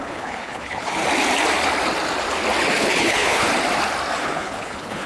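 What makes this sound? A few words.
waves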